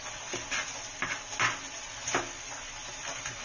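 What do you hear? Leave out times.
Steady sizzle of vegetables stir-frying in a pan, with several sharp knocks and clatters of kitchen things being handled.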